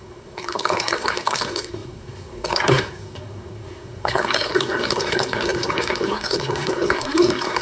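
Water running from a water-dispenser tap as a cat presses the tap's lever with its paw, starting and stopping and then flowing steadily, with one sharp click about midway.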